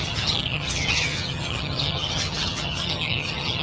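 Birds chirping: many short, falling chirps over a steady low background rumble, a birdsong ambience for an outdoor scene.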